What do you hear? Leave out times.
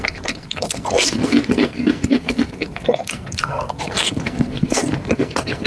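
Close-miked eating: a man biting and chewing a mouthful of food, a dense run of small crunches and mouth clicks and smacks.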